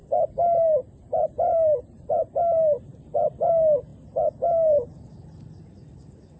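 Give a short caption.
Spotted dove cooing.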